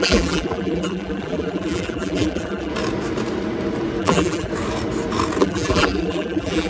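Small scissors snipping through cardstock, cutting short slits into the sheet: a quick run of snips near the start, one sharp snip about halfway, and a few lighter snips after it.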